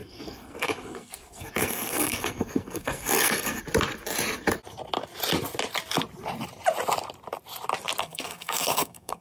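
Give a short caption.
A dog tearing at a cardboard shipping box with its teeth: repeated short, irregular rips and crinkles of cardboard and paper.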